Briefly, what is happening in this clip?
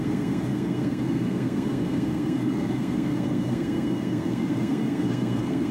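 Steady cabin drone of a Boeing 737-800 in descent: the CFM56-7B engines and the airflow, heard from a window seat over the wing, deep and even, with a faint steady high whine above it.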